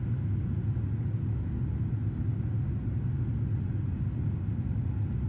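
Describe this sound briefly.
Steady low drone of a Boeing 787-9's engines and the rush of air past the fuselage, heard inside the passenger cabin in flight.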